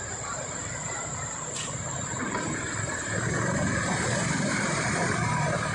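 A truck's engine working as it crawls through deep mud ruts, growing louder from about three seconds in as the truck draws closer.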